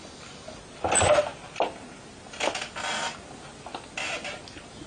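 Clatter and knocks: a loud, ringing clank about a second in, a sharp knock just after it, then softer scraping and rustling noises.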